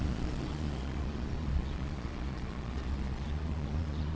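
Small radio-controlled racing boat running across a pond, its motor a faint steady hum under a constant low rumble.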